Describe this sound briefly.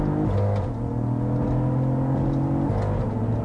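Cadillac CT4-V Blackwing's 3.6-litre twin-turbo V6 accelerating hard at full throttle through the gears of its 6-speed manual. The engine note rises in each gear and dips briefly at each quick no-lift upshift.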